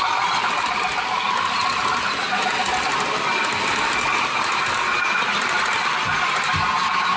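OO-gauge model freight train running past on curved track, its wagon wheels squealing and rattling steadily on the rails. The sound is loudest at the start as the locomotive goes by.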